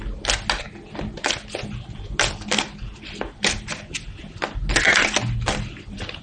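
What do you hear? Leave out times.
A deck of Petit Lenormand cards being shuffled by hand.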